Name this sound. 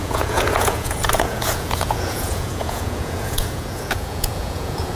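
fabric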